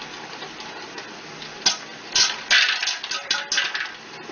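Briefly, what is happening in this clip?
Sharp knocks and clatter against an upturned clear bowl on a counter, over a steady hiss.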